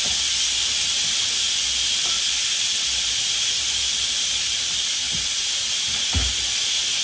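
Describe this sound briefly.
Instant Pot electric pressure cooker venting steam through its valve in a quick release: a steady hiss that slowly fades as the pressure drops.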